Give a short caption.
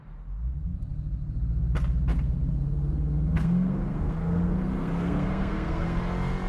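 1965 Ford Mustang fastback restomod's engine accelerating hard.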